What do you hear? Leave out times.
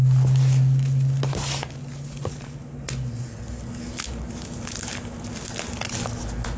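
Hands crushing and crumbling red reformed chalk blocks in a tray of chalk powder: scattered sharp crunches and gritty crackles as the chunks break and grind.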